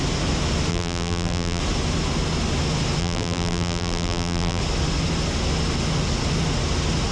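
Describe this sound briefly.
Helicopter in flight: steady, loud rotor and engine noise, a low drone with a thin high whine above it.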